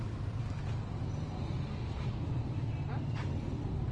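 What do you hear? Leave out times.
Street traffic: a motor vehicle engine running steadily close by, a low continuous hum, with indistinct voices of passers-by and a few small clicks and knocks.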